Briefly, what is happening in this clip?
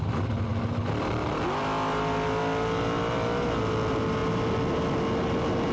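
A dragster's V8 idling.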